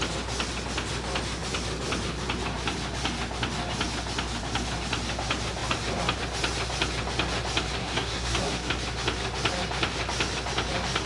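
The steamship Virginia V's triple-expansion steam engine running at about 150 rpm: a steady hiss of steam under a fast, even clicking and knocking from the moving rods and valve gear.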